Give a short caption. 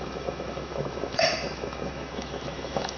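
Soft mouth sounds of tasting and chewing a spoonful of stew.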